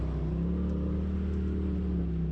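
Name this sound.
UTV engine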